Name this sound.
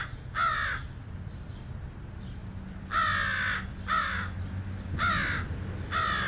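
crow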